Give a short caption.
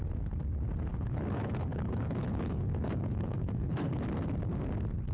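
Loud, steady rush of freefall wind buffeting a helmet-mounted camera's microphone.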